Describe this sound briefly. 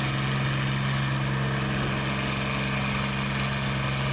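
Oliver farm tractor's engine running steadily.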